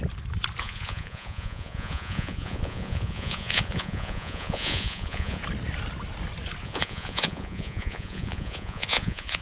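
Wind rumbling on the microphone, with several short sharp cracks as a blue crab is cut up for bait.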